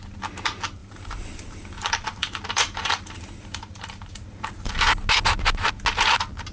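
Loose-fitting plastic pieces of a twisty puzzle clicking and scraping as its layers are twisted by hand, with a cluster of louder clacks about four and a half seconds in.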